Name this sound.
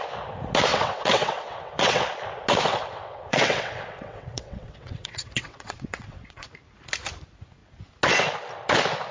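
pistol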